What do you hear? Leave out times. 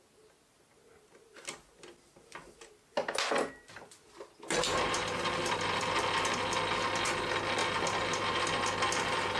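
Metal-working lathe: a few clicks and knocks as a round blank is fitted in the four-jaw chuck.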